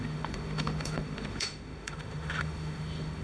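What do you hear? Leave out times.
Keurig B40 coffee maker just switched on and heating: a low steady hum with scattered light clicks and taps.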